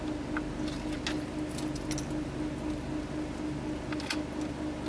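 Links of a fine-silver Cuban chain clicking faintly against each other and against pliers as the chain is twisted in a vise, with one sharper click about four seconds in. A faint steady hum runs underneath.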